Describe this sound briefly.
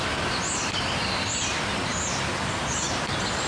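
Outdoor ambience.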